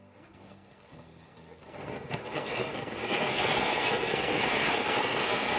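A Diwali flower-pot (anar) cone fountain firework spraying sparks: a loud, even rushing hiss. It builds from about one and a half seconds in and stops abruptly near the end.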